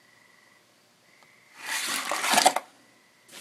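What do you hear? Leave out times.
Plastic food packaging crinkling as packages are handled and moved about in a cabinet, in repeated bursts with quiet gaps between them.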